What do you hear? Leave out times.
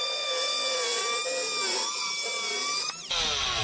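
Small corded electric power cutter running with a steady high whine as it cuts through a black plastic kayak thigh hook.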